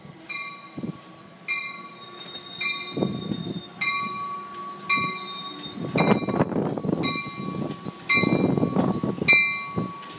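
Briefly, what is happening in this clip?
NJ Transit commuter train led by a Comet V cab car pulling into the station and slowing.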